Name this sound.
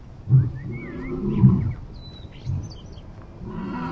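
tiger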